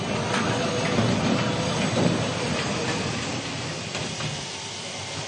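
Zhicheng Y8-160 automatic fabric spreading machine running as it travels along the cutting table laying cloth: a steady mechanical running noise with a few faint clicks.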